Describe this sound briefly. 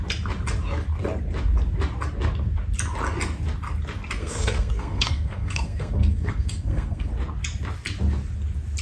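Two people eating bibimbap and soup with spoons: quiet chewing and mouth sounds, with many small clicks of spoons and chopsticks on bowls.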